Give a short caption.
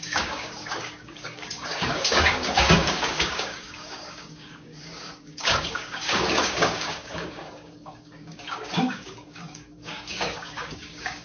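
Bathtub water sloshing and splashing in irregular bursts as a pug puppy wades and scrambles about in it.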